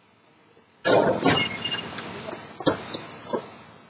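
A basketball striking the hoop: two loud knocks half a second apart about a second in, with a rattle dying away after them, then two fainter knocks near the end.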